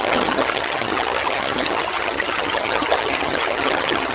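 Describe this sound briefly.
Steady flow of water in a stream, a continuous even rush with faint irregular trickling.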